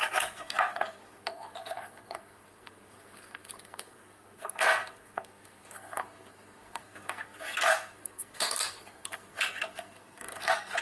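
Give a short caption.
Irregular sharp clicks and short rattling clatters of hard plastic and metal parts being handled inside a rice grinder's motor housing. The damaged 6 MFD motor capacitor and its wire connectors are being pulled out.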